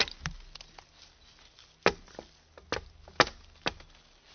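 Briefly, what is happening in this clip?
An axe chopping dead, dry spruce wood.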